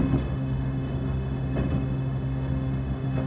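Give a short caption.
Electric train running, heard from inside the driver's cab.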